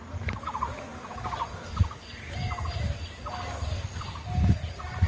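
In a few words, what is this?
poultry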